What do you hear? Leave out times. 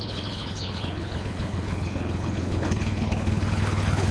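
Narrowboat engine running steadily at cruising speed, a low hum growing gradually louder.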